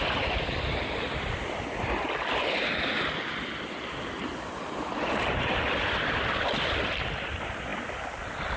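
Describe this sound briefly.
Small waves washing onto a shingle beach.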